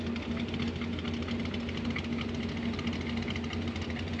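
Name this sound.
car engine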